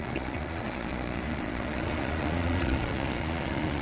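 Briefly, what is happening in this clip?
Steady low rumble of street traffic.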